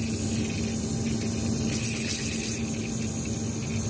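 Aerosol can of DPF cleaner hissing steadily as its contents are emptied through a long hose into a clogged diesel particulate filter, to foam up the ash inside. A steady low hum runs underneath.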